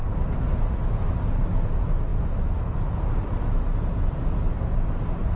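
MAN TGX lorry cruising on a wet motorway, heard from inside the cab: a steady low rumble of engine and tyres on the wet road.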